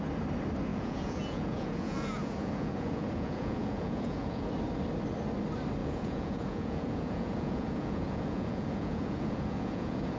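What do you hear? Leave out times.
Airbus A320 cabin noise in flight on final approach: the steady rushing of engines and airflow over the airframe, heard from a window seat over the wing, with a faint steady hum in it.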